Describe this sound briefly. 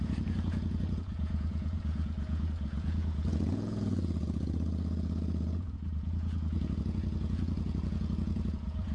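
Royal Enfield Interceptor 650's parallel-twin engine running loud through a full-system Atom aftermarket exhaust while riding.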